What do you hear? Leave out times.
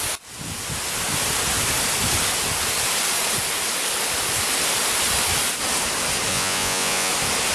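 Steady loud rush of water falling over the rocks of a partly frozen mountain waterfall.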